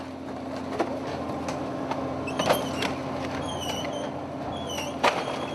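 Steady engine hum with plastic fish crates knocking and clattering as they are handled. There is a sharp knock about five seconds in, and a few short high squeaks in the middle.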